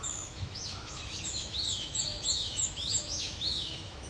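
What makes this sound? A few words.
woodpecker nestling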